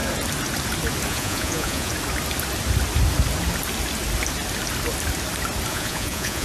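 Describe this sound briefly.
Water trickling from a bamboo spout into a stone water basin, with small splashes and drips.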